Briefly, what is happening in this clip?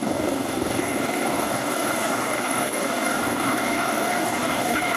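A twin-engine helicopter with a shrouded fan tail rotor comes in to land and keeps running on the ground.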